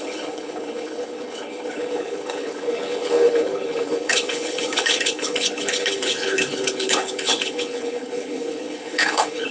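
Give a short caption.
Popcorn kernels popping in a pan covered with a glass lid.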